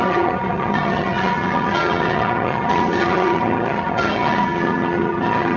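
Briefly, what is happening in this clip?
Church bells swinging and ringing at very close range in the belfry, the nearest being the Stephanus bell of St. Stephan.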